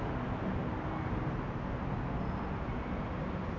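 Steady low rumbling background noise of an elevated rail station concourse, with no distinct events standing out.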